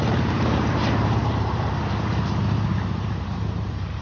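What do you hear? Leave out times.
Large single-engine propeller warbird with a radial engine flying low past, its engine droning steadily.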